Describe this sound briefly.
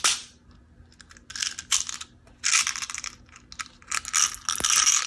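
Hands rummaging through a box of small hard-plastic toys and plastic surprise eggs: repeated bursts of plastic pieces clattering and rattling against each other, with sharp clicks as capsules are picked up and handled.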